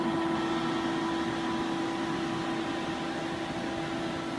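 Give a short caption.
Steady electrical and fan hum of laboratory equipment.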